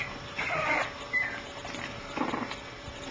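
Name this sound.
puppy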